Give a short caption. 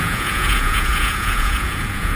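Rushing wind on an action camera's microphone together with the hiss and scrape of edges sliding over groomed snow during a fast downhill run.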